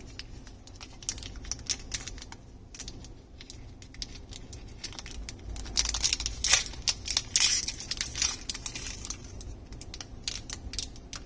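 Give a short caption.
Foil wrapper of a Magic: The Gathering booster pack crinkling in the hands and being torn open.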